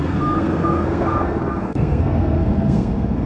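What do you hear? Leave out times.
Diesel engines of a Shantui crawler bulldozer and dump trucks running under load while the dozer pushes dirt.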